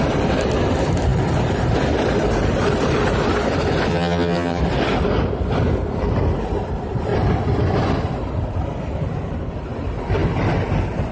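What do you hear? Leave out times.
Vehicle driving at highway speed in strong wind: a steady rumble of road and wind noise in the cabin, swelling and buffeting unevenly with the gusts.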